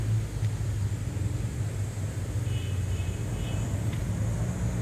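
Steady low rumble of city traffic, with a few faint high chirps about three seconds in.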